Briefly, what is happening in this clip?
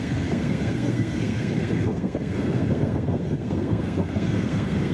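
Loud, steady rolling noise of a long freight train of tank cars passing close by, their wheels running on the rails, with occasional knocks.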